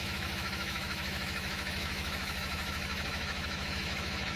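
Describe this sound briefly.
Band sawmill running and cutting through a log, a steady machine drone from the saw's motor and blade.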